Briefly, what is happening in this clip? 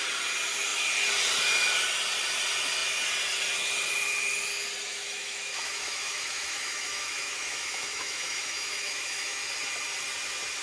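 Shop vac running steadily, its hose sucking up powdery dust and debris from the tops of lead-acid batteries.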